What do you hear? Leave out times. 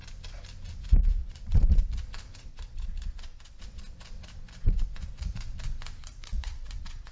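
Brush dabbing tinted epoxy into fiberglass mat to wet it out.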